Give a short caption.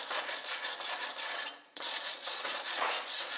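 Hand wire brush scrubbing hardened welding flux off a fresh aluminum stick weld on a cast-aluminum engine block, in quick, regular back-and-forth strokes.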